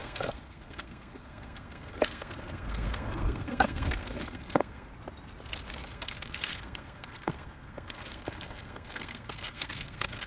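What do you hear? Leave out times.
Irregular knocks, taps and rustling from hands working inside a bare van: a plywood wall panel and foil insulation being handled and fitted against the metal body.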